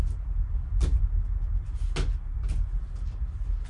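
Hard plastic card holders clicking and tapping as they are handled: a few sharp clicks about a second apart, the loudest one right at the end, over a steady low hum.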